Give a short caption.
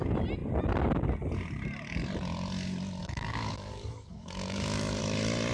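Racing ATV and dirt bike engines revving as they run the dirt track, their notes rising and falling.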